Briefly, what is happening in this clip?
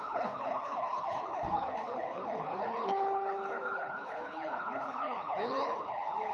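Emergency vehicle sirens sounding together.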